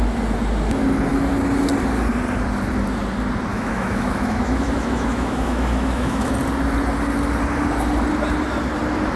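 Steady motor-vehicle noise: a continuous low rumble with an engine hum that drifts gently up and down in pitch.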